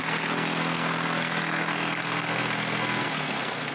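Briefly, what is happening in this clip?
Riding lawn mower's small engine running steadily, freshly started with a push-button switch.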